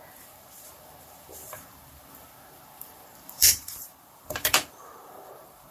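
Wire cutters snipping through the thick copper pin wire: one sharp snap a little past halfway, followed by a few lighter clicks. The cut trims the pin's end at an angle to form its point.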